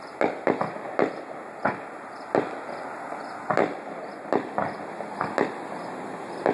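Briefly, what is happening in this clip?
Distant aerial fireworks shells bursting in a steady barrage.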